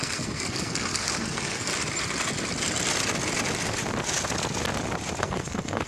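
Loud, steady rush of wind on the microphone over a running vehicle, filmed while moving at speed beside racing bullock carts, with rapid rattling strokes near the end.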